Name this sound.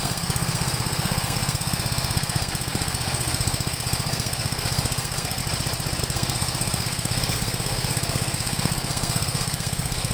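walk-behind tractor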